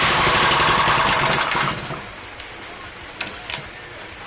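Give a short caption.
Briggs & Stratton single-cylinder engine with a shaved, high-compression head on a cold start, running with the carburetor choked by hand.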